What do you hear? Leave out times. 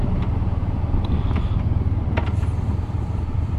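Motorcycle engine running steadily at low revs while the bike slows and changes down through the gears, with road noise.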